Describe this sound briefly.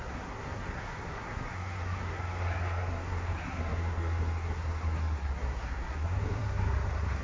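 Air rushing past the onboard microphone of a flying radio-controlled model airplane.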